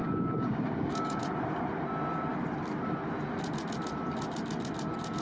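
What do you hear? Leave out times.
The Lockheed CC-130J Hercules' four turboprop engines and six-bladed propellers making a steady noise as the aircraft touches down and rolls out along the runway.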